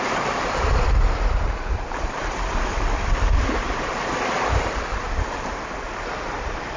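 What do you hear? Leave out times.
Small waves washing and hissing onto a sandy beach in slow swells, with gusts of wind buffeting the microphone as low rumbles.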